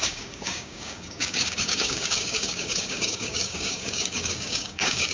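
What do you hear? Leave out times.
Stone pestle pounding and grinding damp, unroasted red chillies with spices in a white marble mortar.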